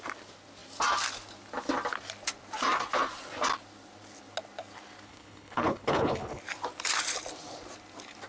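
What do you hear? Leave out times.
Someone rummaging through a cupboard: irregular clattering, rattling and knocks as things are moved about.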